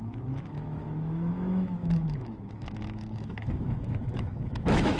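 Car engine revving up and then easing off as it drives, heard from inside the car. Near the end comes a sudden, loud burst of noise, the loudest sound here.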